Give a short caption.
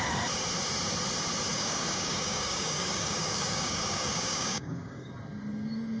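A-10 Thunderbolt II's twin TF34 turbofan engines running on the ramp: a loud, steady jet noise with a high-pitched whine, shifting abruptly at cuts.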